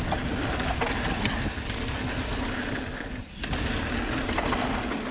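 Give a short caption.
Mountain bike riding fast down a dirt trail.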